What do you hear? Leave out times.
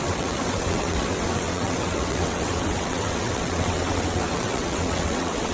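Steady, unbroken rushing of fast-flowing stream water.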